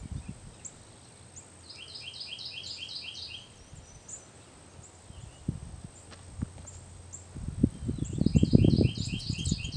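A songbird sings a quick phrase of about seven paired notes, a couple of seconds in and again near the end, with short high chip calls scattered between. Low rumbling handling noise about three-quarters of the way through is the loudest sound.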